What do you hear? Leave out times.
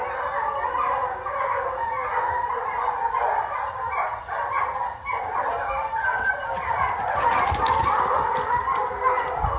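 A pack of hunting hounds baying on a scent trail, many voices overlapping.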